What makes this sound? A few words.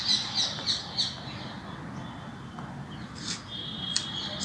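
bird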